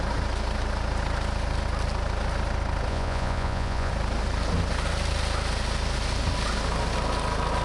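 Farm tractor with a front-end loader, its engine running steadily.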